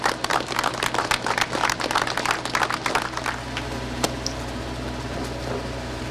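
A small crowd clapping, dense for about three and a half seconds and then dying away to a few last claps, over a steady low hum.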